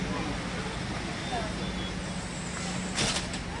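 Outdoor street noise: a steady low traffic rumble with a held engine-like hum and faint voices, and a brief rustle about three seconds in.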